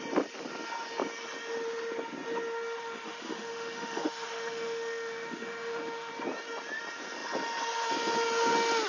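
Electric walk-behind lawn mower running with a steady high whine and scattered clicks from the cutting. Near the end the motor is switched off and its whine falls away as the blade spins down.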